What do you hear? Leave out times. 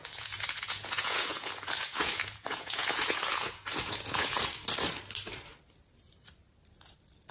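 Clear plastic piping bag crinkling and crackling as hands squeeze and knead the soft clay inside it.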